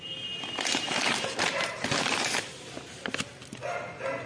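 Plastic snack packet crinkling and rustling as it is handled, in short crackly bursts, with a brief pitched call in the background about four seconds in.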